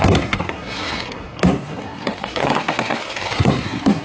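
Aerial fireworks shells bursting overhead: a quick cluster of sharp bangs at the start, a single loud report about one and a half seconds in, more bangs near the end, and crackling stars between them.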